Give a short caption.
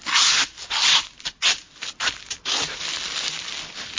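Stiff brush spreading bitumen roof mastic on rough mineral-surfaced roofing felt: quick rasping strokes in runs, with a few short pauses.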